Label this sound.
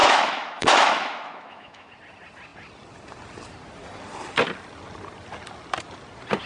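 pistol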